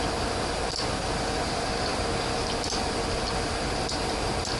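Several faint computer-mouse clicks, scattered and irregular, the strongest about a second in, over a steady low background hum.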